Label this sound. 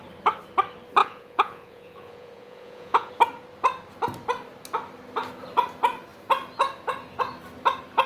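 chicken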